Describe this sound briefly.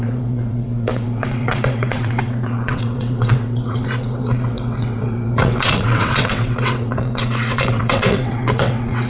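Irregular small clicks, taps and scrapes of plastic and metal parts being handled as a carburetor is fitted back onto a string trimmer's engine.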